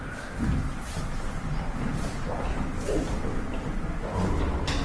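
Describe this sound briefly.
Billiard hall background: low talk from people around the tables and scattered sharp clacks of carom billiard balls striking, about half a dozen over the span.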